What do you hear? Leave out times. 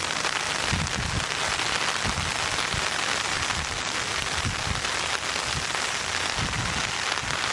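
Steady rain falling on open water and the surrounding bank, an even hiss of drops, with scattered dull low thumps.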